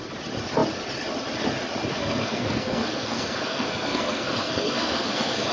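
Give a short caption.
A train standing at a station platform: loud, rough running noise with a hiss and a steady hum.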